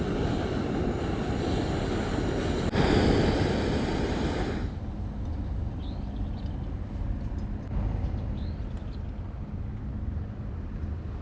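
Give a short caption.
Gas cartridge burner hissing under a kettle of water that has come to the boil.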